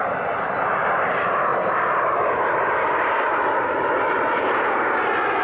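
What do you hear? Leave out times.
The twin General Electric F404 turbofans of a CF-188 Hornet fighter jet run loud and steady as it passes overhead.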